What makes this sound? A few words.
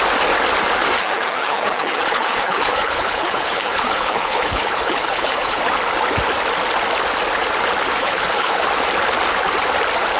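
running water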